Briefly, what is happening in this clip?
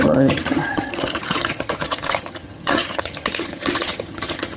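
Foil wrappers of trading-card packs crinkling and crackling in irregular bursts as they are squeezed and pulled open by hand.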